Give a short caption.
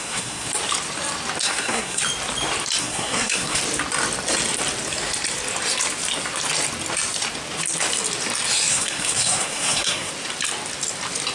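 Soft chewing and mouth smacking of a person eating rice and egg curry with her fingers, with scattered small clicks.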